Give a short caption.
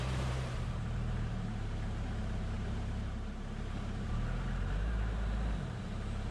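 Toyota Land Cruiser HZJ73's 1HZ inline-six diesel engine running at low speed on a trail, its low drone changing pitch a few times.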